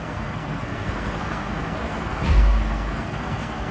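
Steady rushing background noise, with a short low rumble about two and a half seconds in.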